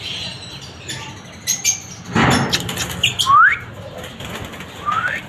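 Caged parrots calling: two short whistles that slide upward in pitch, the first the louder, with a brief flutter of wings before them and scattered sharp clicks and scratches.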